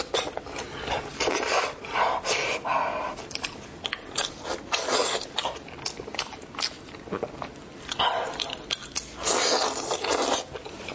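Close-miked eating sounds: wet chewing and lip-smacking of meat from cooked sheep and goat heads, in an irregular run of short clicks and longer squelching bursts. Plastic-gloved fingers tear the meat apart.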